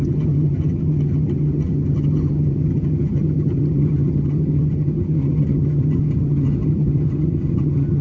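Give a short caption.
Steady loud cabin noise of a jet airliner shortly after takeoff: the deep, even rumble of the engines and rushing air heard from a window seat.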